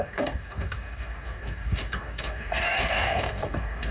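Small plastic dash trim and switch pieces being handled and pushed into their slots: scattered faint plastic clicks and taps, with a brief scrape about two and a half seconds in.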